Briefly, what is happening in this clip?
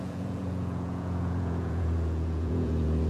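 A pickup truck and a car drive past on the mountain road, their engines running steadily.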